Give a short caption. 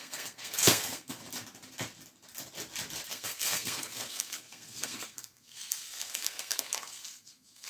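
Thin plastic packaging crinkling and rustling in irregular handfuls as small bags of diamond-painting rhinestones are handled.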